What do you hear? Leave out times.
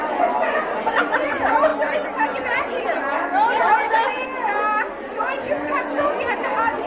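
A roomful of women chatting all at once: a steady hubbub of many overlapping voices with no single speaker standing out.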